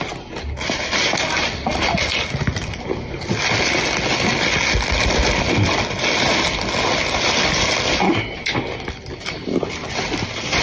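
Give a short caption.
Crinkling and rustling of something being handled at close range.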